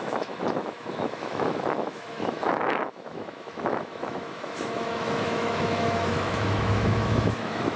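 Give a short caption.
Hitachi Zaxis 200 hydraulic excavator working under load with its diesel engine and hydraulics running while loading a dump truck, with repeated clatter of dirt and rocks dropping into the truck's steel bed.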